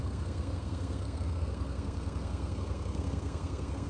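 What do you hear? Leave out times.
Heavy diesel engines of a Komatsu excavator and a D53P crawler bulldozer running steadily with a low rumble.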